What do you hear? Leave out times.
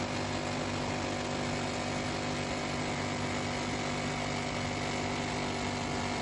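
Rotary-barrel minigun firing at a very high rate.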